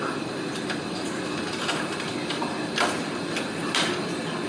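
Kittens' paws and claws clicking and knocking on a hollow plastic toy car, with two sharp knocks about three and four seconds in, over a steady low background hum.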